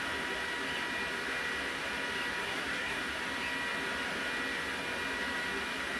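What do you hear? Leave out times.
Glowforge Plus laser cutter running a job: the steady rush of its cooling fans and an external exhaust fan, with several steady whining tones over it.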